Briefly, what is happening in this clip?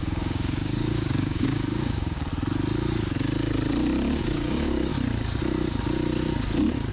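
Husqvarna FE 501 enduro motorcycle's single-cylinder four-stroke engine being ridden, its pitch rising and falling continuously with the throttle.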